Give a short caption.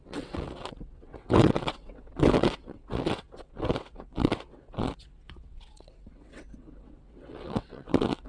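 Mouthfuls of crushed ice being bitten and chewed close to a clip-on microphone.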